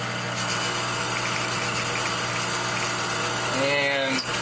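Expobar Brewtus espresso machine's pump humming steadily as it drives water through the coffee during a shot extraction, then cutting off right at the end as the shot is stopped.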